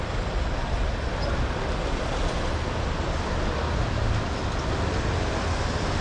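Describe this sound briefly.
Street traffic on a city high street: a steady low rumble of passing vehicles.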